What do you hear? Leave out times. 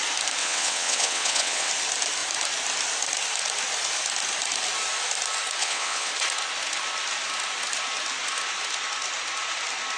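Model train wheels rolling over the layout's track.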